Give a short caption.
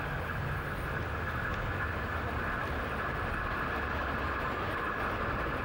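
Train running on the rails.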